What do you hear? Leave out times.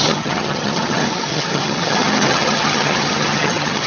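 Heavy rain drumming on a car's roof and windshield, heard from inside the cabin as a steady hiss dotted with sharp drop impacts.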